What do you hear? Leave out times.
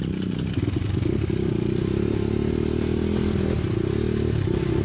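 Dirt bike engine running and revving on a trail ride, its note pulsing rapidly up and down, with clattering over it.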